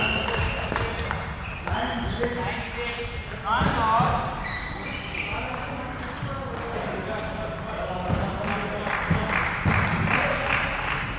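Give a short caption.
Table tennis ball clicking off bats and the table during a rally, over the steady murmur of voices in a large hall.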